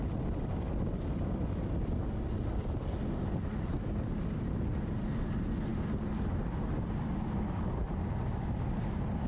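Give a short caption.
Helicopter hovering close overhead: a loud, steady rotor and engine roar with a thin high turbine whine.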